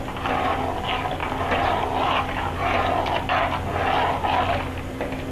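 A slotted spatula stirring a thin spice-and-water masala in a non-stick kadai: irregular swishing and sloshing strokes, with light scrapes against the pan.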